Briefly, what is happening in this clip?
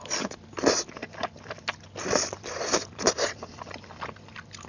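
A person eating spicy instant noodles and chewy rice cakes with melted cheese: irregular slurps of noodles and wet chewing.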